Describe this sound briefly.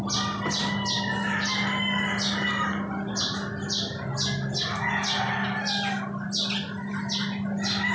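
A rooster crowing now and then and chickens clucking, with small bird chirps, over a steady low hum.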